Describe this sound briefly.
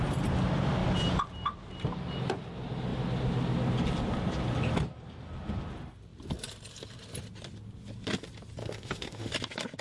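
Car interior sounds.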